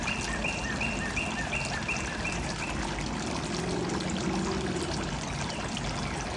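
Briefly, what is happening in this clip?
Steady rushing background noise like running water.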